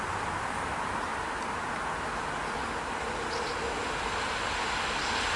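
Electric multiple unit train approaching along the track, a steady rumble that grows slowly louder.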